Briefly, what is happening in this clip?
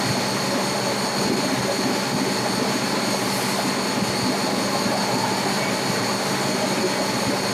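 Low, steady background hiss with a faint electrical hum and a thin high whine, broken by a few faint clicks: open-microphone noise on an online call with nobody speaking.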